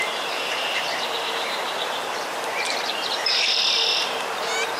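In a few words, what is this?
bird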